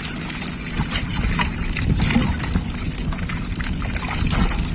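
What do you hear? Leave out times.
Pond water sloshing and trickling as hands work through a fishing net and sort fish in shallow water.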